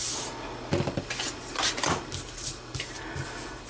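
Tarot cards being drawn and laid down on a cloth-covered table: a brief swish of a card sliding at the start, then several light card taps and clicks about a second apart.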